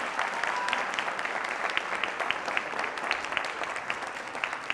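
Audience applauding: dense, steady clapping from a seated crowd in a hall.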